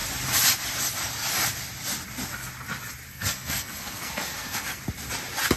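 Heavy blanket rustling and swishing as it is gathered up and stuffed into a cloth sack, with a couple of soft thumps near the end.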